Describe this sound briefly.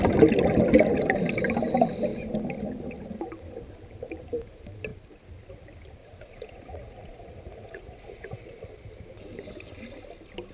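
Scuba diver's exhaled breath bubbling out of the regulator, heard underwater through a camera dive housing.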